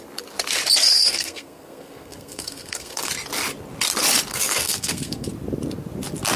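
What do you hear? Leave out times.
Lowa hiking boots stomping toy model cars to pieces on concrete: repeated sharp cracks and snaps as the cars break.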